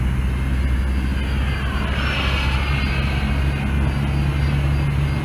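Twin 80 mm electric ducted fans of a Freewing A-10 Warthog RC jet whining in flight; the whine swells and its pitch bends up and then down about halfway through, as of the jet passing by.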